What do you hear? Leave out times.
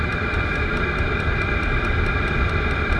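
Vevor diesel air heater running with a steady whirring fan and a faint regular ticking.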